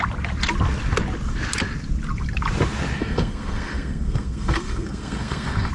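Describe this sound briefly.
Small waves lapping and slapping against the tubes of a drifting inflatable boat, with wind rumble on the microphone and scattered light knocks.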